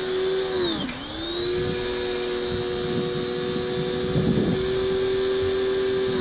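Greenworks 1600 PSI electric pressure washer running under load while spraying through a foam cannon: a steady motor whine over the hiss of the spray. The pitch sags and recovers briefly twice, about a second in and again near the end.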